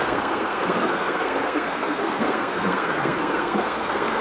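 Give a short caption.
Shallow stream flowing over rocks: a steady rush of running water.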